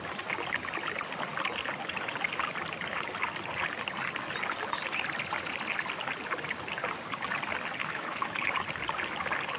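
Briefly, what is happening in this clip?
A babbling river, its water trickling and splashing in a steady, dense rush.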